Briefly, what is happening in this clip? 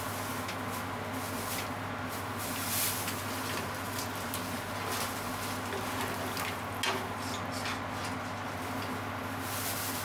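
Silicone-tipped tongs stirring and tapping in a frying pan of cream sauce, giving scattered soft knocks.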